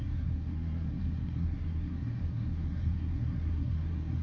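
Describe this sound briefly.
Yamaha R1 inline-four engine in a Raptor quad idling steadily, with no revving.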